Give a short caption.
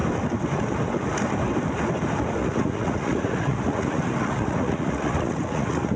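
Steady wind noise buffeting the microphone of a moving motorcycle, mixed with road and engine noise from the ride.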